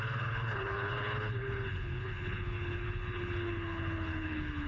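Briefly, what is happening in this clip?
Onboard sound of a racing superbike's engine at full race pace. The engine pitch drops and climbs again several times as the bike slows for corners and accelerates out, with brief jumps at gear changes, over steady wind and road noise.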